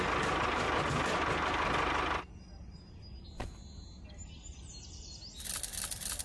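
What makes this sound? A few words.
beans dropping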